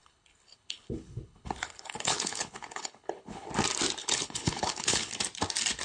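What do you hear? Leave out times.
Trading-card hanger box packaging being torn open and handled, with tearing and crinkling rustles.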